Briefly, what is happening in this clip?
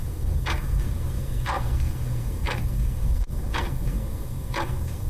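Clock ticking with a steady, even beat over a low steady hum.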